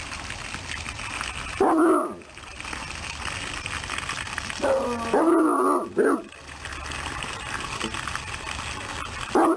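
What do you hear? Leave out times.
Young bloodhound barking at a stream of water gushing onto the ground.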